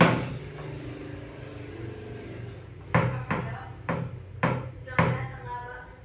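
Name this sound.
water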